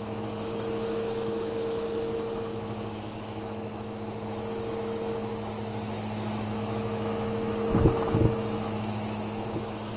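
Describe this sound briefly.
Bissell upright vacuum cleaner running on carpet with a steady motor hum while it sucks up fluffy stuffing and small crunchy debris. The debris crackles and clicks as it goes up the nozzle.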